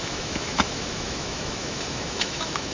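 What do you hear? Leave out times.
Long-handled shovel digging into damp clay soil, loosening the bottom of a planting hole: irregular short, sharp scrapes and chops as the blade cuts the earth, over a faint steady hiss.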